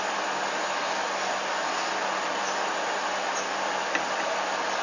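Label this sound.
background noise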